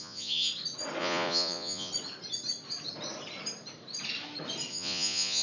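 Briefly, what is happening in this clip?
A flock of caged male canaries singing together: rapid overlapping trills, chirps and warbles.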